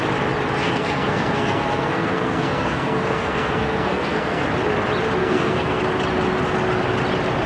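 Steady rushing outdoor background noise with a few faint humming tones that shift in pitch now and then.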